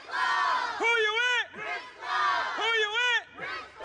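A group of kids shouting together in unison, two long drawn-out shouts about two seconds apart, with mixed crowd voices between them.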